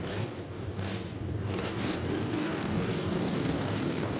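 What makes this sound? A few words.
motorcycle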